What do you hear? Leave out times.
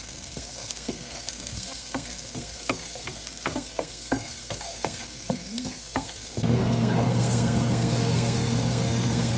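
Chopped onions and garlic sizzling in oil in a frying pan, stirred with a wooden spoon with small clicks.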